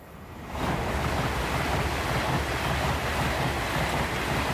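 A train passing the level crossing at speed. A rush of wheel and air noise swells in about a second in and holds steady, with a fast clatter of wheels on the track, and starts to fade at the very end.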